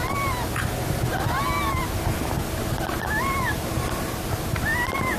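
Newborn kittens mewing: four short, thin calls, each rising and then falling in pitch, with a few faint clicks between them.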